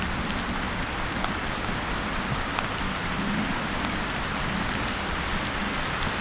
Šlavantas lake, Šlavantai, Lithuania - Hail shower on a frozen lake
Short hail shower on top of the frozen Šlavantas lake. Recorded with ZOOM H5.
Alytaus apskritis, Lietuva